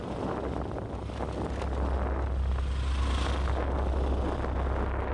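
Microphone rumble and handling noise from a handheld camera carried through undergrowth, with rustling and crackling; the low rumble gets louder about two seconds in.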